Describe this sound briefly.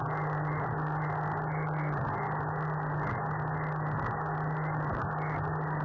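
Boat engine running hard at a steady speed, heard close up from on board over the rush of water and wind. Its pitch holds level.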